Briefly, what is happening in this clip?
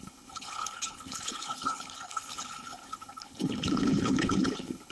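Water heard by an underwater microphone in a swimming pool.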